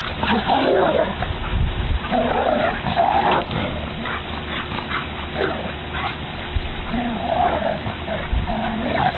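A boxer and a smaller white dog play-wrestling, making short pitched vocal noises in irregular bursts, mixed with scuffling and a few dull thumps.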